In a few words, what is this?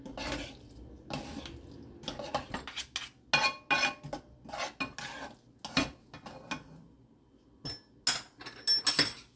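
stirring spatula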